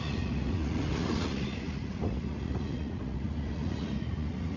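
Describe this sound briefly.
Double-stack container train of well cars rolling past close by: a steady rumble of steel wheels on rail with repeated clacks as the wheels cross rail joints, and a wavering high squeal from the wheels.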